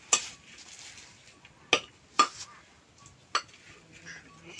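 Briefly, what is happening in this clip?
A metal ladle stirring and scraping in a metal cooking pot, with about five sharp clinks of metal striking metal.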